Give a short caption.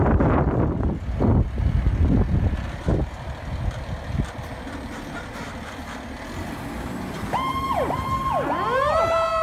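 Fire engine leaving on an emergency call: its engine is heard first.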